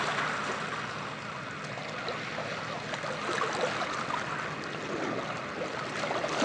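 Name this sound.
waves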